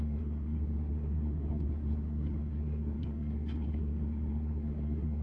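Idling truck engine, a steady low drone, with a few faint clicks and swallows as a drink is taken from a bottle.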